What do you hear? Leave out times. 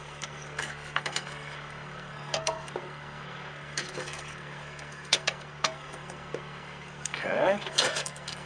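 Metal coal tongs clinking against a steel charcoal chimney starter as lit briquettes are picked out one at a time: faint, scattered clinks and scrapes, a few with a short metallic ring.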